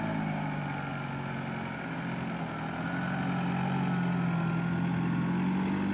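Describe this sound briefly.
Suzuki Samurai off-roader's engine running under load as it climbs a dirt track, its pitch wavering.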